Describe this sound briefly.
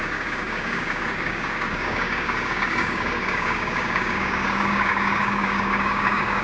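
Caterpillar 14G motor grader's diesel engine running under load close by, pushing crushed gravel and growing steadily louder.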